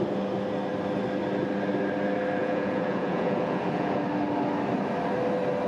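Narrow-gauge (750 mm) passenger train of the Rasender Roland passing close by: steady rolling noise of the coaches' wheels on the rails, with a few held steady tones over it.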